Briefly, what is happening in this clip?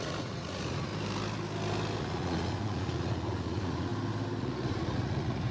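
Sonalika 50 RX Sikander tractor's diesel engine running steadily under load while hauling a trolley piled high with grain sacks, a low even drone that grows louder as it comes close and passes.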